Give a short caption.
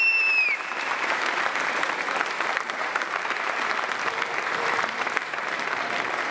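Concert audience applauding steadily.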